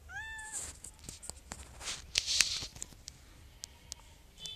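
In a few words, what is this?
cat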